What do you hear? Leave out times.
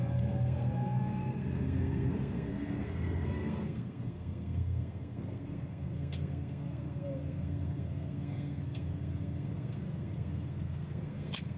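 Road noise of a moving car heard from inside: a steady low rumble of engine and tyres.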